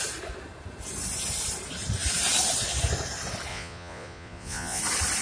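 Autorack freight cars rolling past with a low rumble from the wheels, broken by several bursts of hiss about a second long.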